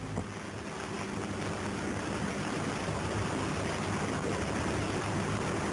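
A steady rushing hiss that slowly grows louder, without tone or rhythm.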